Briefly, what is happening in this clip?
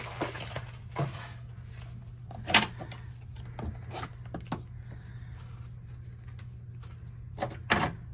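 Plastic and foil wrapping crinkling and tearing as a Topps Chrome blaster box of trading cards is opened and its packs are handled.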